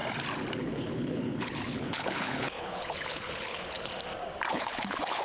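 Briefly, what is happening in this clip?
Water splashing and sloshing as a hooked fish thrashes at the pond surface and is drawn toward a landing net.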